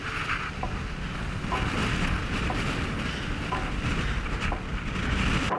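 Wind buffeting the microphone over surf washing up a beach: a steady, heavy rush with a faint tick about once a second. The rush cuts off sharply near the end.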